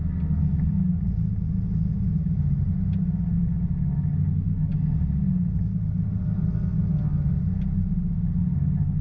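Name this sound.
aircraft engine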